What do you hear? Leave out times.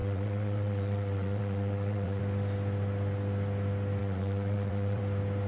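Hydroelectric power station machinery giving a constant low electrical hum, a deep tone with a ladder of higher tones above it, unchanging throughout. Faint short high chirps sound now and then over the hum.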